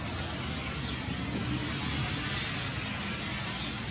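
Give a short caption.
Steady low rumble of vehicle engines.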